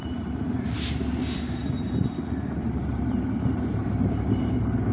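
EMD GT42ACL diesel-electric locomotive approaching with a passenger train: its diesel engine is a low, steady drone that grows louder as it nears. Two short hisses come about a second in.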